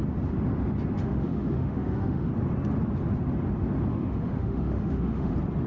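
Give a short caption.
Steady, low-pitched cabin noise of an Airbus A340-300 airliner in cruise: the unbroken hum of airflow and engines inside the passenger cabin.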